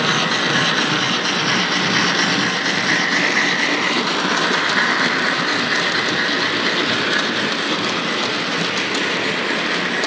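Model railway train running past on the layout's track, a steam locomotive hauling tank wagons: a steady rolling clatter of wheels on rail with a whine that drifts up and down in pitch.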